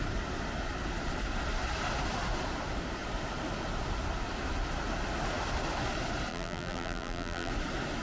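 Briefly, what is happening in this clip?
Baltic Sea surf washing onto a sandy beach, the rush swelling and easing as waves break, with wind buffeting the microphone.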